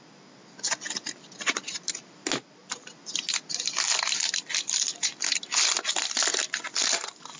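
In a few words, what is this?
card pack wrapper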